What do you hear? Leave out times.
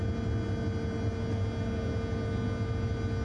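Cab of a class 363 electric locomotive on the move: a steady low rumble under a constant electrical whine.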